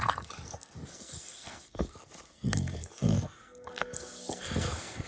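English bulldog biting and chewing at a yoga mat, with a few short, low noises from the dog in between.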